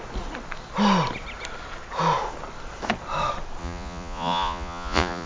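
A man groaning and gasping in short, breathy bursts about once a second, with a few sharp knocks in between.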